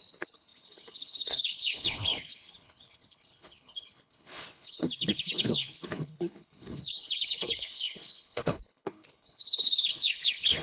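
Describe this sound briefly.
Birds chirping.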